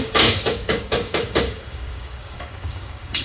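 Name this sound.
clicking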